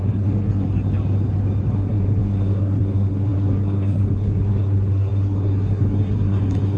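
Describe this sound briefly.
Cabin drone of an ATR 72-600 turboprop in cruise: its six-bladed propellers give a steady, loud low hum under a constant rush of engine and air noise.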